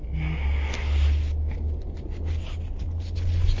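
Low, steady background rumble with a faint rustle: outdoor ambience on a handheld recording, with no distinct event.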